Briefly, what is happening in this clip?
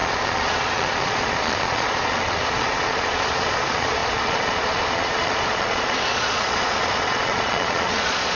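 A Class 66 diesel-electric locomotive's EMD two-stroke V12 engine running as the locomotive draws in.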